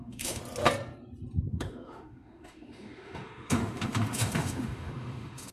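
Handling noises from a foil-lined roasting pan: aluminium foil crinkling in short rustles, with a single light click about two seconds in and a longer rustle near the end.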